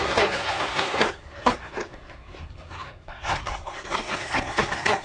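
Plastic bag crinkling and rustling as chicken wings are shaken inside it to coat them in seasoned flour. There are two bouts of shaking of about two seconds each, with a quieter pause between them.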